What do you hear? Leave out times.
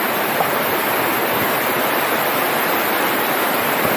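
Steady rush of a waterfall and its rocky stream, growing gradually louder as it is approached.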